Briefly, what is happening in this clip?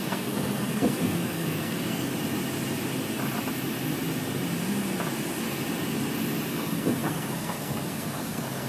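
Steady engine hum and road noise inside a moving car's cabin at expressway speed, with a few soft thumps.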